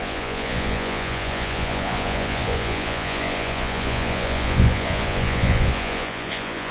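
Heavy rain pouring onto a waterlogged street, a steady hiss of drops splashing into standing water. Two brief low rumbles stand out a little past four and a half and five and a half seconds in.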